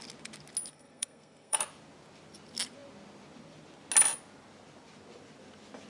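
Small metal clicks and clinks from a sewing machine's steel bobbin case and bobbin being handled: a few light clicks, then a louder metallic clink with a short, high ring a little after three and a half seconds in.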